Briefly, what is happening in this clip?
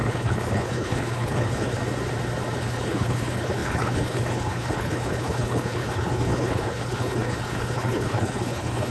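2021 Hammerhead go-kart's engine running steadily at a constant cruising speed of about 35 mph, a low even drone under a steady rush of wind and tyre noise on a dirt road.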